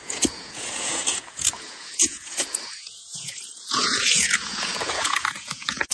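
Scraping and crunching in snow and ice with scattered sharp clicks and knocks, from a beaver trap being handled and reset; a longer stretch of scraping about three and a half seconds in, and a few sharp clicks near the end.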